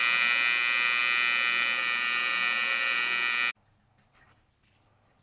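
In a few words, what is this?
welding arc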